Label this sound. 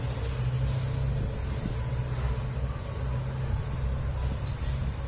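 engine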